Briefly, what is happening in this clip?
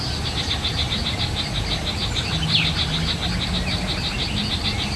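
Tropical forest ambience.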